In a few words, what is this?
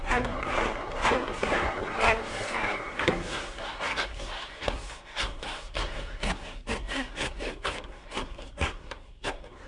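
rubbing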